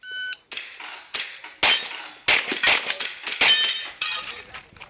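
Shot timer start beep, then a rapid string of pistol shots fired in quick pairs and runs, about a dozen sharp cracks with short pauses between target arrays.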